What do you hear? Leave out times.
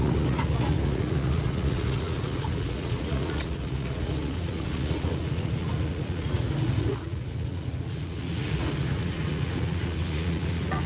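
Oyster omelettes sizzling as they fry in pork lard on a large round griddle pan, with frequent short clicks and scrapes of a metal spatula working them. A steady low hum runs underneath.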